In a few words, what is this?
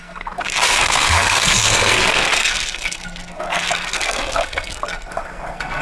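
water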